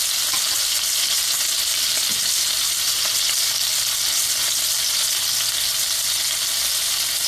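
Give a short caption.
Flour-dusted meatballs frying in oil in a stainless steel pan, a steady sizzling hiss that grows slightly louder.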